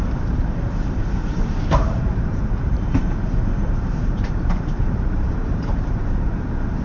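JR East E5 Shinkansen train arriving into the station, a steady low rumble with a sharp click about one and a half seconds in and a few fainter clicks after.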